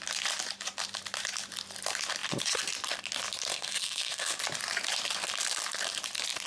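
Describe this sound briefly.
Foil wrapper of a Pokémon card booster pack crinkling and tearing as it is handled and ripped open by hand, a dense run of crackles that goes on throughout.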